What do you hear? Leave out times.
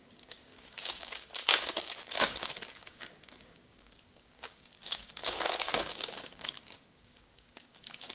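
Plastic-foil baseball card pack wrappers being torn open and crinkled by hand, one pack after another.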